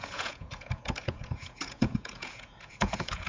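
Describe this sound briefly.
Computer keyboard typing.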